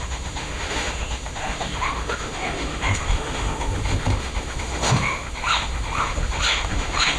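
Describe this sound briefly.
Cavalier King Charles Spaniel panting, with scattered short clicks and rustles as newborn puppies are handled.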